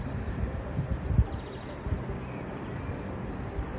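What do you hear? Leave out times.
Outdoor ambience of small birds chirping now and then.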